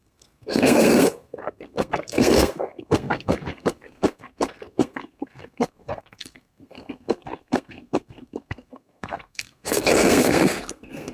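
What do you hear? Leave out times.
Close-miked eating of black-bean-sauce instant noodles, aged kimchi and sausage: steady wet chewing and crunching.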